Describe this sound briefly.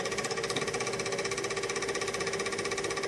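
8mm film projector running: a rapid, even mechanical clatter over a constant motor hum.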